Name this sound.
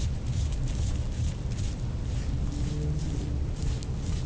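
scraping tool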